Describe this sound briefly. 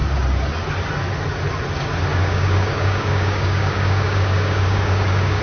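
Self-propelled crop sprayer's engine and drivetrain running steadily under load, heard from inside the cab as a deep drone.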